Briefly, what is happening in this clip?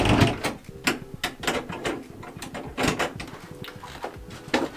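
Footsteps, knocks and clothing rustle at a doorway on a wooden porch.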